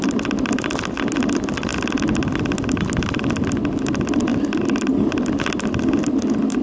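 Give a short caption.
Riding noise on a bicycle-mounted camera: steady wind rush on the microphone with tyre and road noise and frequent small rattles as the bike rolls over the pavement.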